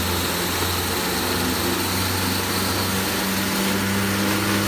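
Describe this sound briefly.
Plastic dryer machine running: its electric motor hums steadily under a loud rushing of the rotor and blower air.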